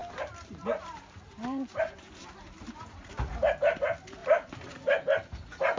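A dog barking in short, quick runs: a burst of about four barks just before the middle and two more near the end.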